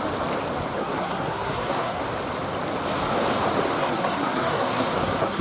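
Steady outdoor rushing noise, growing a little louder about halfway through, with no distinct tone or knock in it.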